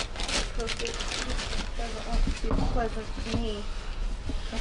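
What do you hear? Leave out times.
Plastic food packaging (bagged salads and plastic tubs) crinkling and rustling in irregular bursts as a gloved hand rummages through it, with occasional knocks against cardboard boxes.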